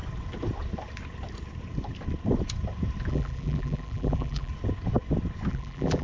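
Wind buffeting the microphone, with small waves slapping irregularly against the boat's hull.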